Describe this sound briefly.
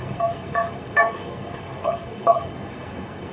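A wooden spoon tapping against a tipped-up metal pan to knock the last of the sauce out.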